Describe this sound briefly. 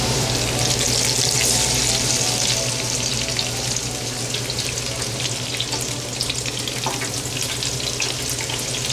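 Battered shrimp deep-frying in clean oil: a dense, crackling sizzle with many fine pops as batter drops into the fryer.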